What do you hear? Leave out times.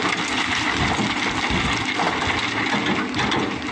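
Hydraulic excavator's diesel engine running.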